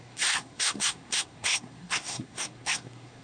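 A quick run of about ten short, soft scratchy rubbing sounds, roughly four a second, stopping about two and a half seconds in.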